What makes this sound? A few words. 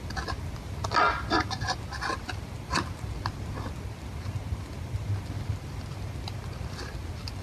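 hand tool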